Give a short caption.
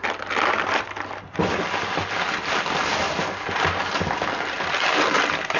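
Shredded paper packing fill rustling and crinkling as hands dig through it in a cardboard box.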